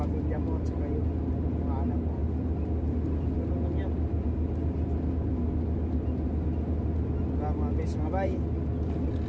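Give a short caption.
Heavy truck driving at highway speed, heard from inside the cab: a steady low drone of engine and road noise. A faint voice comes and goes now and then.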